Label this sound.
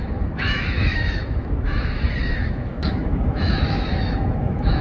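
crow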